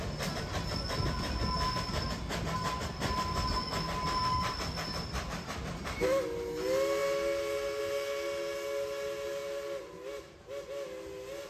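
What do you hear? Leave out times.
The clattering rumble of a narrow-gauge steam train running, its cars clicking over the rail joints.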